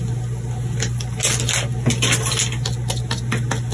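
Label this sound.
face mask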